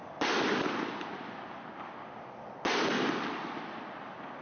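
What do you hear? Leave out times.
A Tannerite flash salute cake firing in sequence.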